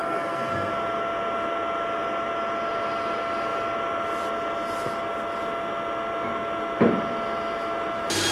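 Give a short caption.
Electric bench buffer running.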